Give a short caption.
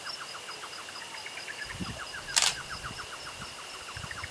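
Outdoor dusk ambience.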